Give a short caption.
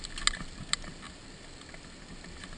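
Dirt bike riding down a rocky, dusty dirt track: a steady low rumble with scattered knocks and rattles as it goes over stones.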